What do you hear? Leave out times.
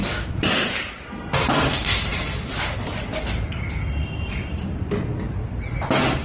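Pre-charged pneumatic (PCP) air rifles firing one after another as sharp cracks.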